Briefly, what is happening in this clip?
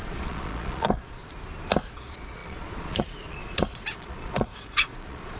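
Cleaver chopping a raw rabbit carcass on a wooden log chopping block.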